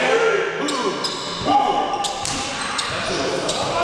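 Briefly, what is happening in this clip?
Basketball bouncing on a hardwood gym floor during play, with players' voices calling out almost continuously across a large gym.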